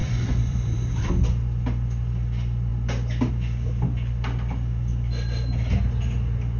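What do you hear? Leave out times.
Steady low hum inside a Nankai 8300 series electric train, with irregular light clicks and knocks.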